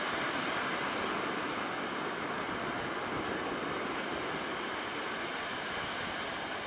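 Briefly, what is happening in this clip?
Sea surf washing on the shore, with some wind.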